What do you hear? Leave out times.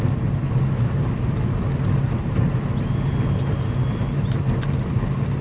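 Boat engine running steadily, a low even drone.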